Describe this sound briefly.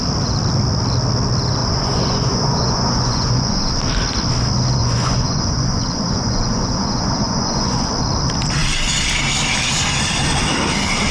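Steady, high insect chorus.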